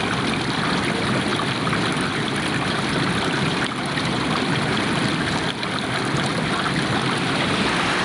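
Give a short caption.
Water rushing steadily down a mill's millrace channel toward its water wheel.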